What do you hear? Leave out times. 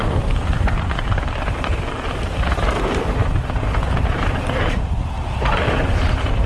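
Mountain bike descending a rocky gravel trail, heard from the rider's action camera: a constant wind rumble on the microphone, with tyres crunching over loose gravel and frequent knocks and rattles as the bike hits rocks.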